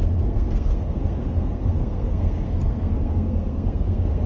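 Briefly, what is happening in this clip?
A van driving along, heard from inside: a steady, low road and engine rumble that holds even throughout.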